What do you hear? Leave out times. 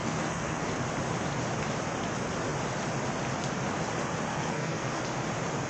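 Steady rain falling, an even, unbroken hiss of rain on the ground and surfaces.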